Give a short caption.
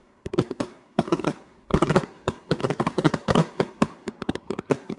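Firework battery cakes firing.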